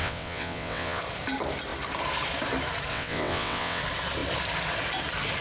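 Raw chicken pieces sizzling and frying in hot oil with onion and ginger-garlic paste on high heat, as they are seared at the start of a biryani korma. They are stirred with a metal ladle in a metal pot, making a steady crackling hiss.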